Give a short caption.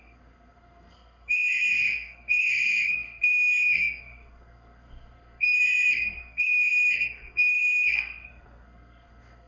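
Fire alarm sounding under test, beeping the temporal-three evacuation pattern.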